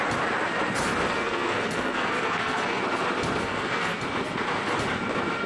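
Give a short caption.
Dense, continuous crackling and banging of New Year fireworks and firecracker strings, with the bangs overlapping into one loud rattle.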